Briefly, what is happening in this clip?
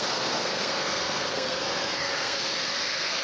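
Sea waves breaking and washing up a sandy beach.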